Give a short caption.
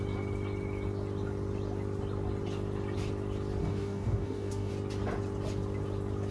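Steady low hum of aquarium equipment, with faint scattered ticks.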